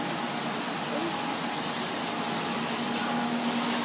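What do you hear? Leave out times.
Steady mechanical hum with a constant low drone, under a faint haze of indistinct voices: indoor aquarium ambience.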